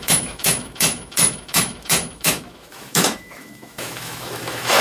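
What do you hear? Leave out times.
Hand hammer striking red-hot pattern-welded steel held in a bench vise while forging a jew's harp.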